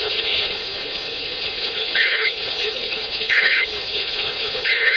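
Emergency Alert System end-of-message code played through a radio speaker: three short bursts of data tones, evenly spaced about 1.3 s apart, over steady hiss. The bursts signal the end of the severe thunderstorm warning broadcast.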